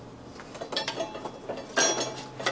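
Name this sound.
hand tools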